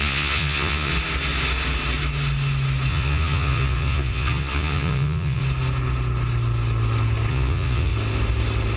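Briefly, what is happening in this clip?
Onboard sound of a Spec Racer Ford's four-cylinder engine at racing speed, its pitch falling and climbing as the car lifts and accelerates through corners, with several quick gear-change steps. Heavy wind and road noise run under it throughout.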